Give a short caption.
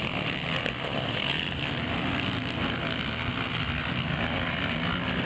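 Several off-road racing dirt bikes running on a dirt track, their engines revving up and down in a continuous overlapping drone.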